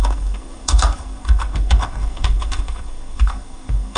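Typing on a computer keyboard: an irregular string of separate keystrokes, some louder than others.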